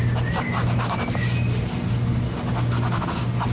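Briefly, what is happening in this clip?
Ink pen tip scratching and swishing across sketchbook paper in short, irregular strokes as lines and hatching are inked, with a few light ticks of the pen. A low steady hum pulses evenly underneath.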